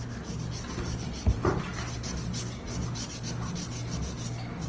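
Gold shiny marker scribbling on paper in quick repeated strokes, with one sharp knock about one and a half seconds in.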